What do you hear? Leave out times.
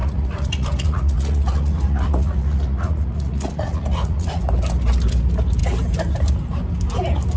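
A dog playing fetch with a tennis ball on a concrete floor: many quick, sharp clicks and taps of claws and ball through the whole stretch, over a steady low hum.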